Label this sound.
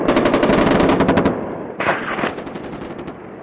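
machine gun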